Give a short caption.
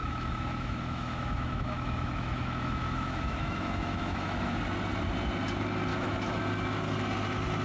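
Case IH tractor's diesel engine running steadily as it pulls a rear grader blade through dry dirt, levelling the ground.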